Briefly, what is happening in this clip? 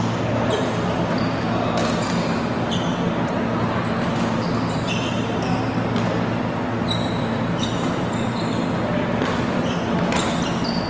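Badminton rally sounds: sharp racket hits on the shuttlecock and short shoe squeaks on the court floor, echoing in a large hall, over a steady low hum.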